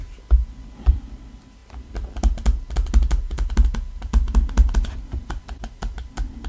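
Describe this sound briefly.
Stylus writing on a tablet.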